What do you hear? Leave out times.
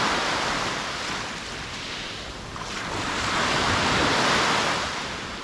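Sea waves breaking and washing up the beach.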